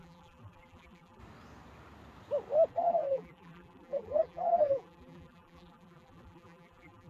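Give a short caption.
Spotted dove cooing.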